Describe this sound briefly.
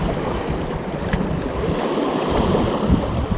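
Sea washing against shoreline rocks: a steady hiss of moving water with a shifting low rumble.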